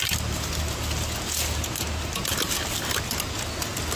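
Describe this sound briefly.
Thin dry bamboo strips clicking and crackling as they are bent and threaded while weaving a bamboo fish trap, in irregular sharp snaps.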